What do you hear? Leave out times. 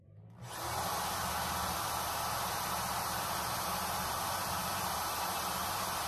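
Power tool spinning a rubber decal eraser wheel against a school bus's painted side, stripping old lettering.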